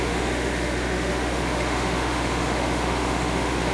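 Massey Ferguson 375 tractor's four-cylinder diesel engine idling steadily at low revs while it drives a homemade flour mill.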